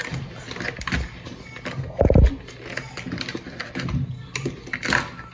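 Hands handling a small plastic toy checkout counter and register: scattered light clicks and taps, with one louder knock about two seconds in.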